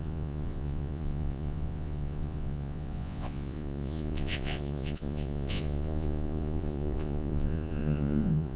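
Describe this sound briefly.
Steady low rumble of a car's engine and tyres heard from inside the cabin while driving slowly, with a few scattered light clicks and ticks.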